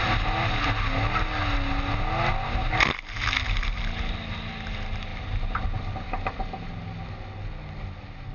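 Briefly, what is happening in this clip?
2010 Camaro SS's 6.2-litre V8 revving up and down during a drift on wet tarmac, with tyres hissing through standing water.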